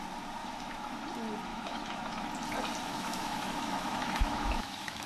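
Marinated chicken pieces frying in hot oil in a pan: a steady sizzle with fine crackling. A brief low bump comes just after four seconds in.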